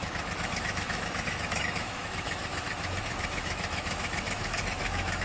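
Tractor diesel engine running at low revs with a steady clattering rattle; its low throb grows heavier about two and a half seconds in and again near the end.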